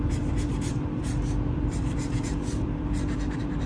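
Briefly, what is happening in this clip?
Acrylic paint marker tip rubbing across paper in quick, repeated colouring strokes, with a steady low hum underneath.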